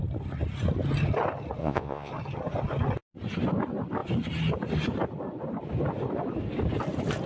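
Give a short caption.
A moving vehicle's engine and road noise, with wind buffeting the microphone.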